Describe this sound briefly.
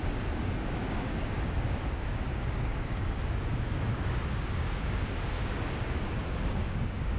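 Ocean surf washing onto the beach, with wind buffeting the microphone; a steady, continuous rush of noise with a heavy low rumble.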